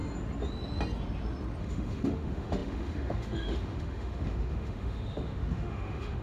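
Circus train passenger cars rolling past: a steady low rumble of steel wheels on the rails, with irregular clicks and clanks at the rail joints and a few brief high wheel squeals.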